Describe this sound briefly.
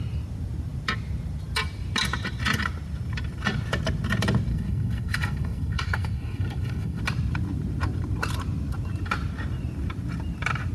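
Scattered plastic clicks and knocks as the ToolKitRC M4Q charger's circuit board and plastic case are handled and pressed together by hand.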